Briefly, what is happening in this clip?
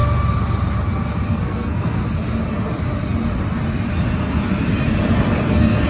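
CSX double-stack intermodal freight train rolling through a grade crossing at speed.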